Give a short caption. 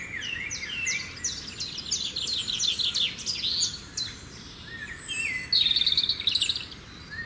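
Several songbirds chirping and singing, with quick rising chirps and fast trills of rapidly repeated notes.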